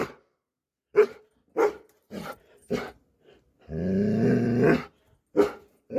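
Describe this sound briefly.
Doberman pinscher vocalizing.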